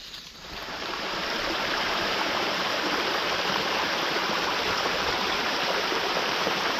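Steady rush of flowing water, fading in about half a second in and then holding even.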